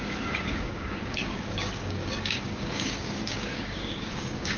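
Soft, wet eating sounds from rice and curry eaten by hand: fingers squishing and mixing rice on the plates, with chewing and lip smacks, heard as scattered short clicks.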